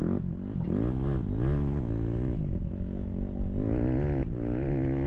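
Vehicle engine driven over rough ground, its pitch rising and falling again and again as the throttle opens and closes, then holding steadier and higher near the end.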